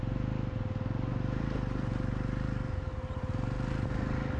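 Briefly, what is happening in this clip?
Motorcycle engine running steadily as it rides over a loose gravel track, with the tyres crunching and rattling on the stones.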